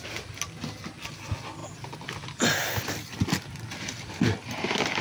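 Bubble wrap and plastic wrapping rustling and crinkling as a wrapped motorcycle wheel is pulled out of its cardboard box, with a loud crinkling burst about two and a half seconds in. A sharp knock follows near the end, with a few smaller knocks around it.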